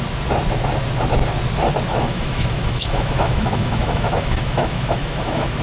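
Fine-tip felt pen writing on paper: a run of short, quick scratching strokes as cursive letters are formed, with one sharp tick about two and a half seconds in.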